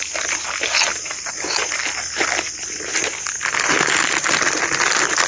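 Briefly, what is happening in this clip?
Plastic bag of baby carrots crinkling and rustling irregularly as a goat pushes its muzzle into it, with scattered sharp crackles.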